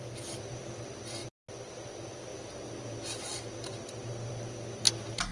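Hobby knife blade scraping as it cuts along the edge of a thin vacuum-formed plastic wrap on a cutting mat: a few faint scratchy strokes and a sharp click near the end, over a low steady hum.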